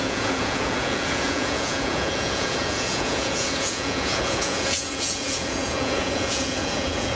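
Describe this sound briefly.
Double-stack container train's well cars rolling past close by: a steady loud rumble of steel wheels on rail, with clicking over rail joints and a faint steady wheel squeal.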